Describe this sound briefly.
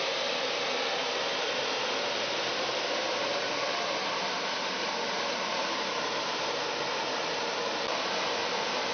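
Standing GWR 6400-class pannier tank locomotive blowing off steam: a loud, steady hiss that does not change.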